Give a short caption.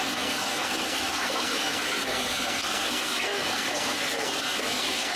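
Water running steadily into a bathtub, a constant rush with a few faint small voice sounds over it.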